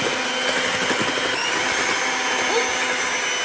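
Electric hand mixer running, its beaters churning a crumbly mixture in a mixing bowl. The motor's tone changes a little about one and a half seconds in.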